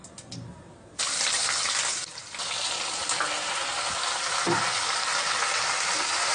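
A few faint crackles of cumin seeds in hot oil in a kadhai, then sliced onion and chopped tomato hit the oil about a second in and set off a loud sizzle. The frying then runs on steadily as the pan is stirred with a spatula.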